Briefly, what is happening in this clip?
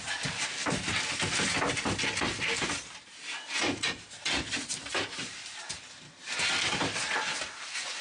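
A large 12 mm plywood floor panel scraping, knocking and rubbing against the van's floor and sides as it is shifted and angled into place, with footsteps shuffling on the metal floor. The sound comes in loud bouts of scraping and knocks.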